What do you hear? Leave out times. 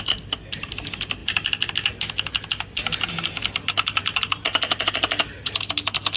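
Keys of an RK61 60% mechanical keyboard being typed on.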